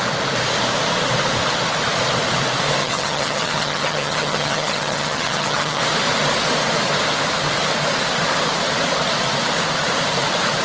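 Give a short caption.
Mountain stream flowing: a steady, even rush of running water.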